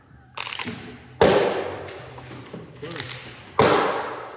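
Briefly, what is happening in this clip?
A partly filled plastic water bottle being flipped and landing on a wooden table over and over: a series of sharp thuds and clatters.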